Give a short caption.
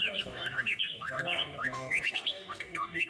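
White-rumped shama singing.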